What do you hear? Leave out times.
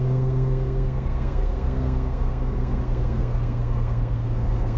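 Nissan GT-R's twin-turbo V6 heard from inside the cabin. The revs climb.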